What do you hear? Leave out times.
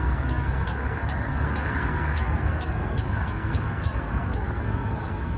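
American red squirrel barking.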